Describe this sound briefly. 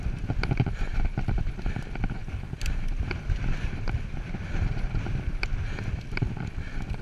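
Mountain bike rolling on a dirt singletrack: a steady low rumble of tyres and wind on the microphone, with frequent small rattles and clicks from the bike over bumps.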